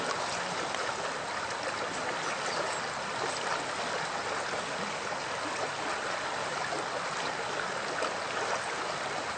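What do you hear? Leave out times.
Shallow stream flowing over stones, a steady rush of running water.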